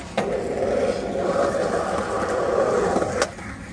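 Skateboard wheels rolling steadily over a concrete skatepark, with a sharp clack shortly after the start. About three and a half seconds in, the tail pops for an ollie and the rolling stops while the board is in the air; a loud landing hit comes at the very end.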